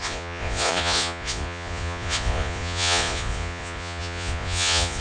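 A sheet of dry sesame-oil roasted seaweed (gim) being crushed and torn by hand, giving several short, crisp crackles a second or two apart.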